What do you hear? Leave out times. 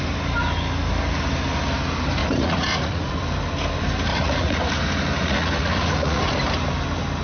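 Lifted Jeep Wrangler Rubicon's engine running steadily at low revs as it crawls over rock and roots, with a few sharp knocks.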